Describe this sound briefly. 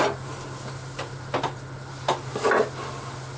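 Small metallic clicks and rattles from handling a scroll saw's tension adjuster and top pinless blade clamp as the blade tension is slackened and the clamp undone.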